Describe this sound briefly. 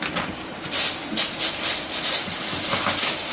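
Burmese kittens clambering over a fabric school backpack and the plastic bags and toys around it: scattered scratches, rustles and light knocks.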